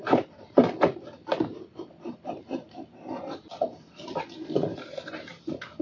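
Scissors cutting into the seal of a small cardboard box, a run of short irregular snips and scrapes. Later the cardboard is handled and its top pulled open with rustling and crackling.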